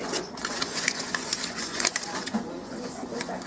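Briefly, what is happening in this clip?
Rustling and small clicks of a paper flour bag being handled over a mixing bowl, over a steady low hum, with faint voices in the background.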